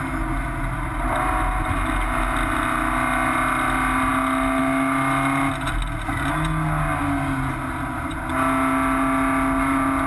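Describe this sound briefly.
Porsche 944 race car's four-cylinder engine heard from inside the cabin, under load on track, its note climbing slowly in pitch through a long pull.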